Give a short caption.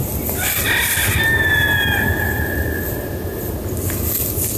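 A rooster crowing, faint.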